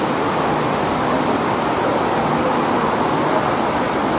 outside night ambience